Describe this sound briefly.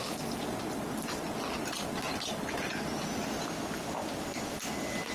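Close-up chewing of crispy fried chicken.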